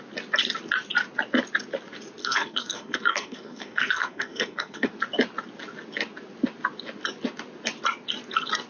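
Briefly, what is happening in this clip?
Close-miked chewing and biting of cooked octopus tentacle: a dense run of mouth clicks and smacks.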